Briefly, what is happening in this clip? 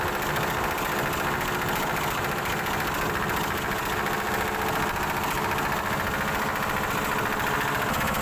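Motorcycle engine idling steadily and loudly, close by.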